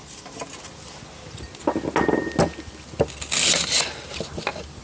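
A few sharp knocks on a wooden table and board, then a kitchen knife cutting an onion on a wooden chopping board with short scraping strokes.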